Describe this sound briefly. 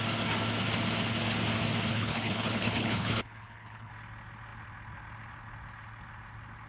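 Combine harvester running in the field: a steady drone of its engine and threshing machinery with a strong low hum.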